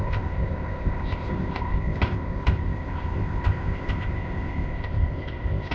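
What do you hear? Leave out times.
Siemens Vectron electric locomotive running at speed with a freight train: a steady low rumble with a constant high whine over it and scattered sharp clicks from the wheels on the rails.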